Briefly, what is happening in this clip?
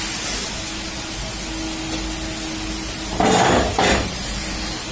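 A metal spoon clinking and scraping against a metal rice pot on a gas stove, over a steady hiss.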